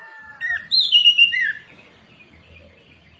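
Orange-headed thrush singing one loud, short phrase of gliding whistled notes about a second in, followed by faint twittering. The tail of a rooster's crow fades out at the start.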